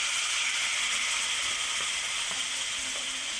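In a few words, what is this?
frying meat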